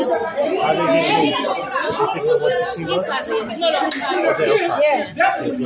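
Several people talking over one another in a large hall, indistinct chatter with no one voice standing out.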